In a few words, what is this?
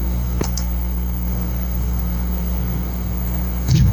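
mouse click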